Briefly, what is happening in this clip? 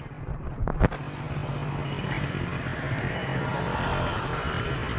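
Street traffic.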